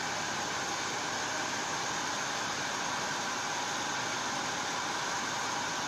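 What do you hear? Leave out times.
Industrial gauze drying machine running: a loud, steady hiss of machinery with a few faint steady whining tones in it, unchanging throughout.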